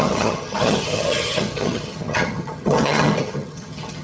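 Rustling and knocking of objects being handled, with a sharp knock about three seconds in.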